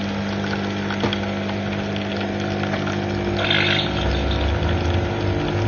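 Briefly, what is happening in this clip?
Automatic coffee machine running its pump with water flowing through.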